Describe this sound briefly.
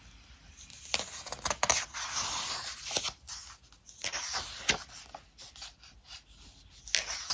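Thick pages of a rulebook being turned by hand, paper rustling and swishing in about four separate page turns with quieter handling between them.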